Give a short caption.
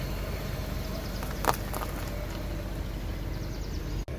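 Brittle objects cracking and snapping as a car tyre rolls over and crushes them, in three dense runs of cracks.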